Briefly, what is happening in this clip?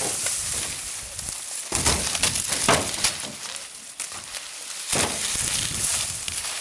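Dry cut sugarcane stalks and leaves rustling and crackling as they are handled and gathered by hand.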